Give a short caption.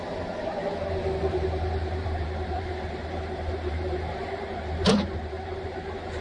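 Engine of heavy digging machinery running steadily with a low hum.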